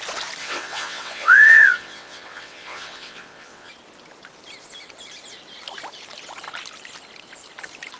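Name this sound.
caiman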